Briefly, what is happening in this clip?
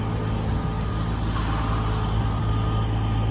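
Wind buffeting the microphone: a steady low rumble, with a steady low hum running underneath it.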